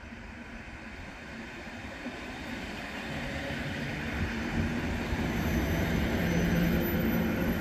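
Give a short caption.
Electric multiple unit passenger train running along the platform: rail and wheel noise that grows louder as the cars draw level.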